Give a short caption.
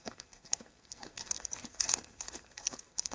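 A dog licking and chewing at a squeezed Go-Gurt yogurt tube: faint, irregular wet smacks and clicks of tongue and teeth, some coming in quick clusters.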